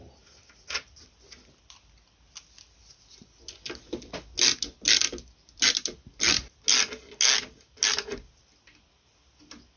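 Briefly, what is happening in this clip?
Ratchet wrench tightening a bolt on an antique seed planter's metal frame.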